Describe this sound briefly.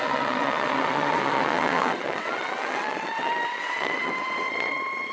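Fire truck sirens wailing. First several sirens fall in pitch together.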